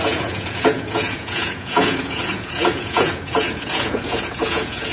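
Manual chain hoist being hauled by hand, its chain running through the block in repeated short strokes, two to three a second, as it lifts a stack of speaker cabinets.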